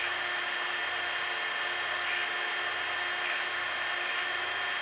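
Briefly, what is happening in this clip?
Small motors of a JACESS rechargeable neck twin fan running with a steady high-pitched whine.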